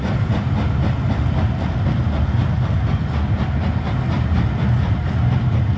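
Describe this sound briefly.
Passenger coaches of a steam-hauled railtour train rolling past alongside the platform: a steady wheel-and-rail rumble with fast, regular clicking from the wheels on the track.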